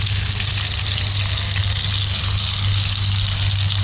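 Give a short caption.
Steak sizzling steadily in a cast iron skillet over a wood fire, with a steady low rumble underneath.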